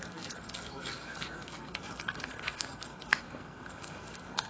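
A pug chewing and gnawing on a hand-held chew treat: irregular wet clicks and mouth smacks, with one sharper click a little past the middle.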